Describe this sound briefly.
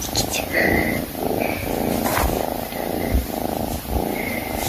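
A cat purring, faint and rhythmic, with a few soft clicks.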